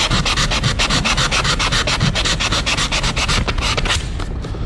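Sandpaper scrubbing a wooden picture frame by hand: fast, even back-and-forth strokes under firm pressure, sanding dried wood filler off a nail hole. The strokes stop about four seconds in.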